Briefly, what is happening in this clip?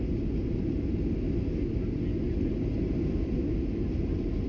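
Boeing 737-800 cabin noise in flight: a steady, loud low rumble of the CFM56 jet engines and airflow past the fuselage, heard from a window seat.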